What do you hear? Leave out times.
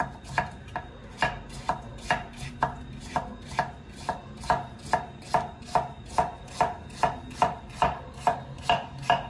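Kitchen knife chopping raw pumpkin into cubes on a wooden cutting board.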